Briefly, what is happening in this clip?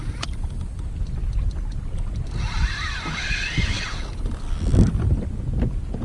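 Wind and choppy water rushing on an action camera's microphone on a kayak at sea.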